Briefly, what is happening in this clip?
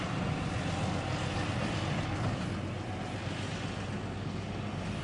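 Diesel engine of a large Fendt farm tractor running steadily under load while it pulls a loaded silage trailer, with the trailer's running gear rumbling.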